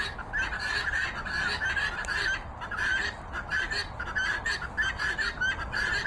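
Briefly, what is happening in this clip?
Birds calling.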